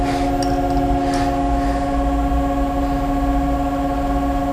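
Low, steady hum of an idling CNC vertical mill, with a few faint clicks in the first second or so.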